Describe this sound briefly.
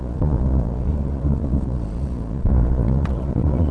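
Aerial fireworks shells bursting in the sky: about five deep booms over a continuous low rumble.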